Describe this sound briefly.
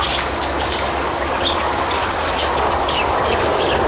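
Goats nibbling and chewing food from a hand.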